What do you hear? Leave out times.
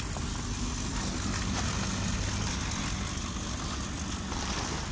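Steady low mechanical hum and rumble, with a few light knocks and rustles scattered through it.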